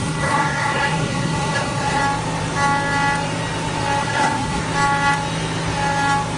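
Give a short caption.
Changfeng CF-MASTERT2-28 5-axis CNC router cutting a wooden workpiece.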